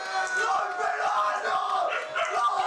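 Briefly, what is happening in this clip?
Men shouting and yelling loudly and continuously, a fan celebration of a goal.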